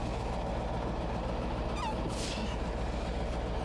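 Scania 143M truck's V8 diesel engine running steadily while its loader crane is being worked, with a short burst of hiss about two and a half seconds in.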